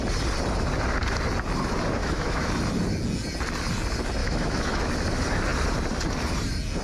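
Wind buffeting the microphone and trail rumble from a mountain bike rolling fast down a dirt descent, with a few small knocks from the bike.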